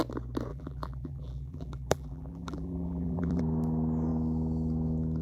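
Clicks and knocks of a camera arm being positioned by hand, with one sharp click about two seconds in. Then a low hum rises briefly in pitch and holds steady.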